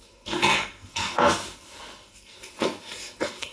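A metal shaker of icing sugar shaken a few times to dust a cutting board, a short dry rattle each time, with a sharp knock about one and a half seconds in. Softer handling noises follow near the end.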